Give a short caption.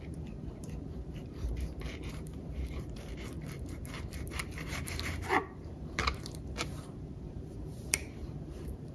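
Hand food-prep sounds: scattered light clicks, scrapes and rubbing, with a few sharper knocks, over a steady low hum.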